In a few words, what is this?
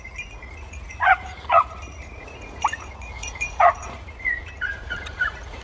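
dog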